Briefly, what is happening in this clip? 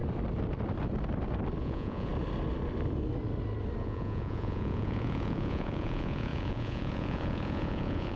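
Off-road vehicle engine running while under way on a trail, its pitch slowly rising and falling with speed, with wind rushing over the microphone.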